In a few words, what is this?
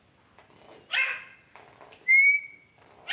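francoline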